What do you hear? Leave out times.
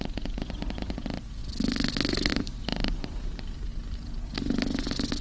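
A cat purring right at the microphone, the purr swelling into louder bouts in time with its breathing and dropping back between them.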